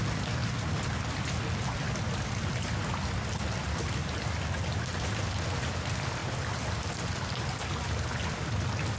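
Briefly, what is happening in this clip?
Steady rain falling.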